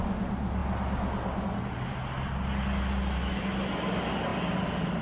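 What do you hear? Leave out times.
Urban street traffic: vehicle engines running in a continuous low hum, with traffic noise swelling and easing as vehicles move along the road.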